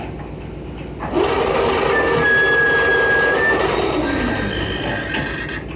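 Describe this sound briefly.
Lifeboat davit winch motor running in three short bursts, each starting abruptly and falling in pitch as it winds down, with scattered clicks between the runs.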